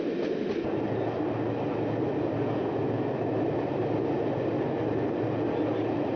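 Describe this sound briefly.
A passenger train hauled by Class 20 diesel locomotives running along the line.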